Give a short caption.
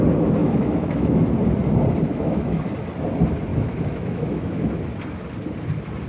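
Thunder rumbling over steady rain.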